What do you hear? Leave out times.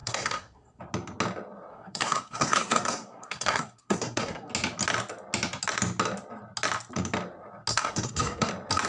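Marbles rolling down a wooden marble run and clattering into a wooden collection tray, clicking against the wood and one another in bursts of rapid clicks with short gaps between them.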